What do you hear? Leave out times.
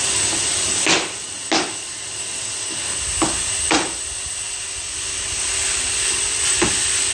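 About a dozen short, sharp wooden knocks and taps, some in quick pairs, over a steady hiss.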